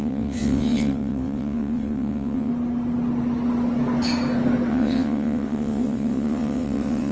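A steady low hum with background noise, and a few faint brief sounds over it.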